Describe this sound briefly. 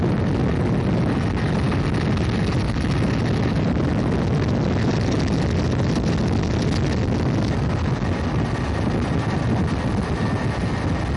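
Helicopter in flight heard from inside the cabin with the door open: steady engine and rotor noise mixed with rushing wind, with a faint steady high whine.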